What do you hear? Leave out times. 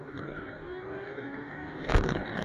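Motorcycle engine running under wind noise on the bike-mounted microphone while riding.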